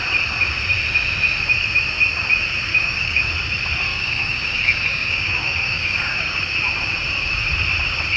蓮華池藥用植物標本園, 魚池鄉五城村 - Frog sounds
Frog sounds, Ecological pool
Zoom H2n MS+XY
Yuchi Township, 華龍巷43號, 3 May 2016